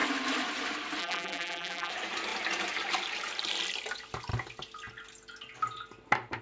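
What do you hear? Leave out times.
About 3 gallons of water poured from a plastic bucket into an empty stainless steel brew kettle.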